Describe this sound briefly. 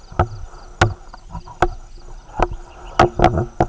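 Distant chorus of animal calls, 'wo oo ak ak ak', carrying across a forested hill.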